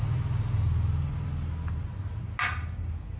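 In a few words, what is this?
chess pieces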